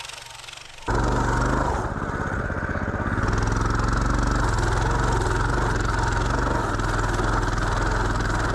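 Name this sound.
dirt bike engine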